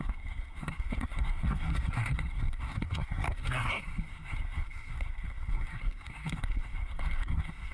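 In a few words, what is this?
wind noise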